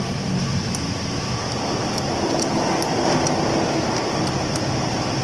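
Steady low machine hum with a faint hiss above it, and a few light clicks and taps from hands and tools working on wiring in an engine bay.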